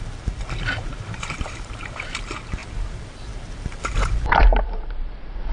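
Water sloshing against the side of a kayak, then a loud splash about four and a half seconds in as a released fish drops back into the sea, with another splash at the very end.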